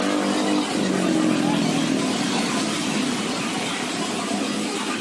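A motor vehicle's engine running with a steady low hum, strongest in the first two or three seconds, then easing back into a haze of street noise.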